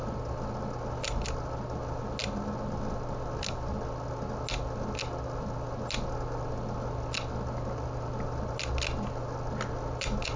Sound effects > Objects / House appliances
MACHAppl-Blue Snowball Microphone Hair Dryer, Cool Button, Pressing Nicholas Judy TDC
Someone pressing on a cool button of a hair dryer.
Blue-brand, Blue-Snowball, button, cool, foley, hair-dryer